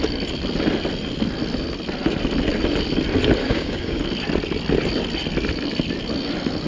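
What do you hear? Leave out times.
Mountain bike riding down a dirt singletrack: tyres rolling over dirt and the bike rattling over bumps.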